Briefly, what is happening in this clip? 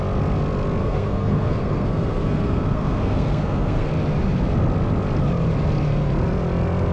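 Kawasaki KX250 dirt bike engine running under way, its revs rising and falling over and over.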